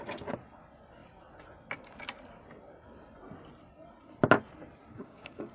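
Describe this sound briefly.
Hands kneading and stretching homemade slime.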